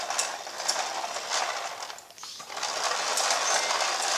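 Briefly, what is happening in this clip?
Plastic toy jeep with dolls in it pushed across a tiled floor.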